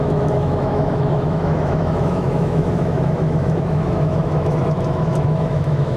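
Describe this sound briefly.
Steady drone of a moving road vehicle heard from inside: engine hum and road noise.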